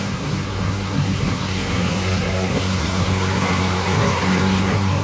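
Pickup truck's engine idling steadily, a low even hum that gets a little louder near the end.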